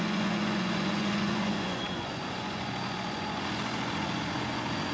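Fiat tractor's diesel engine running steadily; a little under two seconds in its strongest tone stops and the level drops slightly as the engine eases off, then it runs on more quietly.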